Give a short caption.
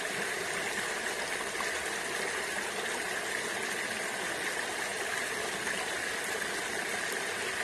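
Shallow river flowing and rippling over pebbles and stones, a steady babbling rush of water.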